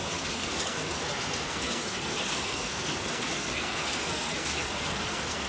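Hail falling steadily onto paving stones and a corrugated metal fence, a dense even hiss of pelting ice, starting after a split-second gap at the very beginning.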